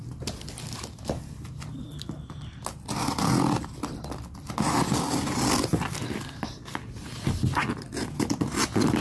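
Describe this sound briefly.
Cardboard shipping box being cut and torn open by hand: scratchy tearing and scraping, with irregular clicks.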